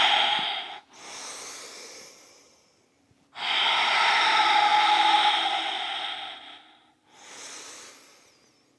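A woman breathing audibly and slowly close to a clip-on microphone in time with arm raises. Two long, louder breaths out of about three seconds each, each followed by a shorter, fainter breath in.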